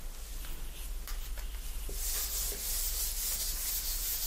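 Whiteboard eraser wiping across a whiteboard: a steady rubbing hiss starting about two seconds in, after a couple of light clicks.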